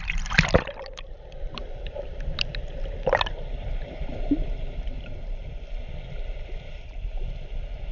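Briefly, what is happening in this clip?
Muffled underwater sound of sea water just below the surface, as picked up by a camera in a waterproof housing.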